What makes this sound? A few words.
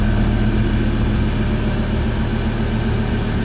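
truck engine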